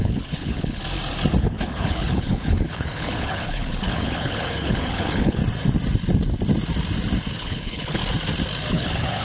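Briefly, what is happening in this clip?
John Deere tractor's diesel engine running steadily as its front loader scoops and lifts soil and manure into a trolley.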